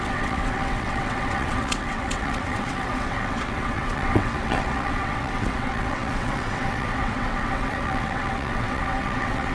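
Small bench belt sander's electric motor and belt running steadily with no work against it. A few light clicks come between about two and five seconds in.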